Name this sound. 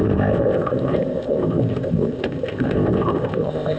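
scuba bubbles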